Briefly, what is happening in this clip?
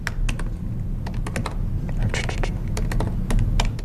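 Laptop keyboard typing: a run of quick, irregular keystrokes as code is entered.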